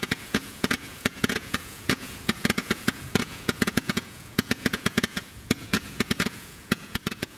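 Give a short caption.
Lesli 'Böser Chef' 100-shot star tube (Leuchtkugelrohr) firing.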